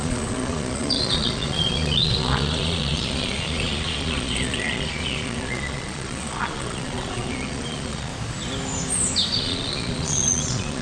Bruchwald am Gahrenberg, Gutsbezirk Reinhardswald, Deutschland - pond, late afternoon
pond, late afternoon, frogs and bumblebees